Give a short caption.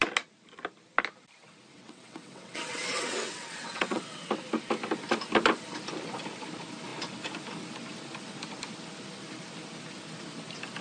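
Woodworking shop sounds: a run of sharp taps and knocks.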